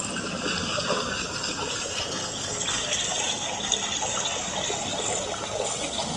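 Steady rushing noise like running water, with no distinct events.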